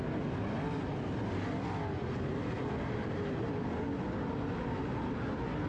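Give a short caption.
A field of dirt-track modified race cars running laps, their V8 engines under throttle. The engines blend into one steady, continuous sound that does not let up.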